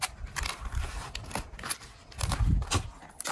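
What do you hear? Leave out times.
Crisp cabbage leaves crackling, squeaking and rustling as hands grip and handle a cabbage head, with many sharp clicks and a few dull handling thumps.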